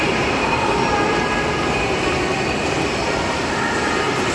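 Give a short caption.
Steady hum of an underground metro station hall, with a faint murmur of distant voices and a few scattered knocks.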